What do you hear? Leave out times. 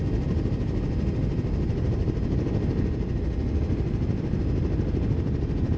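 Helicopter main rotor and engine heard from on board, a loud, steady rumble as it climbs away low over the fields after take-off.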